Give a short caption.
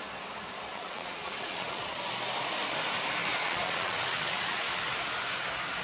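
Lionel 2055 Hudson O-gauge model steam locomotive and tender running along the track.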